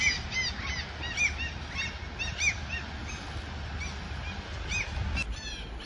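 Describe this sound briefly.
Birds calling.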